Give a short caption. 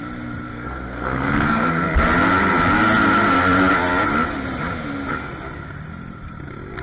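Dirt bike engine heard from the rider's helmet, revving up again and again as the throttle is opened and shifted through the gears.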